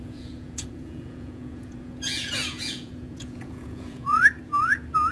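Rose-ringed (ringneck) parakeets calling: a harsh squawk about one and a half seconds in, then three quick, loud rising calls near the end. A steady low hum runs underneath.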